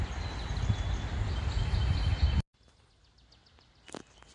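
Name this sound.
microphone noise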